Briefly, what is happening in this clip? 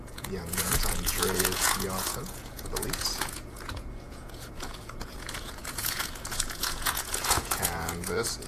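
Stacked trading cards being thumbed through one by one, the stiff cards sliding and flicking against each other in a run of quick papery clicks and rustles.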